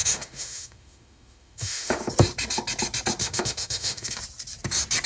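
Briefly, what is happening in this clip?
A broad felt-tip marker scribbling rapidly back and forth on paper while colouring in an area, in spells of quick strokes broken by short pauses.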